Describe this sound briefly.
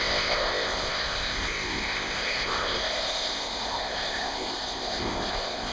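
Power tools cutting steel on a van body: an angle grinder cuts through a steel frame rail, and later a reciprocating saw cuts through the sheet-metal roof pillar and rail.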